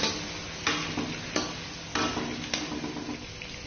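Masala-coated meat pieces frying in hot ghee in a karahi, with a steady sizzle. A ladle stirs them, striking and scraping the pan five times at about two-thirds of a second apart, and the strokes stop after about three seconds.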